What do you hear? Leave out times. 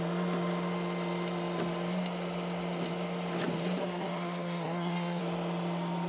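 Bobcat S570 skid steer's diesel engine running at a steady pitch as the machine works, its bucket pushing and lifting an uprooted tree's root ball.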